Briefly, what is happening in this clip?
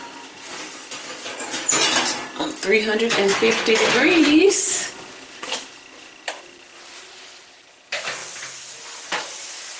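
Scattered clinks and scraping of metal cake pans and a batter bowl.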